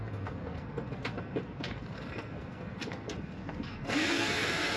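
A screw being worked out of the plastic front panel of a Wolf Islander scooter: scattered clicks and knocks of the tool on the screw and panel. About four seconds in, a loud whirring noise runs for about a second.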